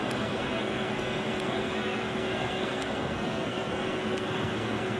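Steady road and engine noise of a moving car heard from inside the cabin, with a steady hum under it and a few faint ticks.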